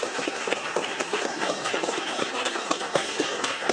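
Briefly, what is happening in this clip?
Audience applauding.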